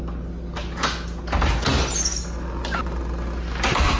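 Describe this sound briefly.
An apartment front door being unlatched and swung open with a few knocks and clatter.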